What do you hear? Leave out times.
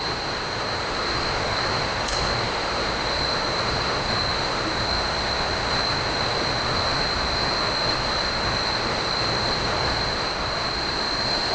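Night insects trilling in one steady, unbroken high-pitched chorus over a soft, even hiss.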